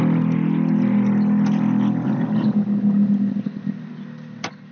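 A steady engine hum that fades away over a couple of seconds, dying down about three and a half seconds in, followed by one sharp click.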